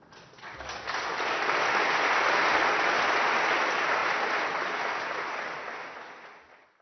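Audience applauding at the end of an orchestral piece: the clapping breaks out about half a second in, swells quickly to a full, dense ovation, then fades and cuts off suddenly near the end.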